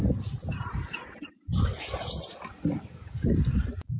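A man grunting and groaning in short, rough, low bursts.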